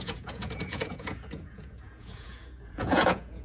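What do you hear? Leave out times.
Scattered light clicks and taps of hand work on an LED light's wiring and hardware on an aluminum jon boat's bow deck.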